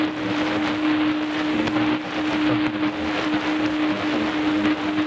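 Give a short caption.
Weak shortwave AM signal on a Tecsun PL-310ET portable receiver's speaker: a steady wash of static hiss with a constant low whistle underneath, the station's programme buried in the noise.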